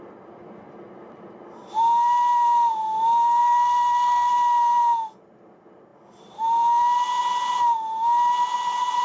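Modified model-locomotive whistle, a shortened CME Engineering whistle in a resonance chamber, blown twice on compressed air: two loud blasts of about three seconds each, a steady whistle tone over air hiss, each dipping briefly in pitch partway through.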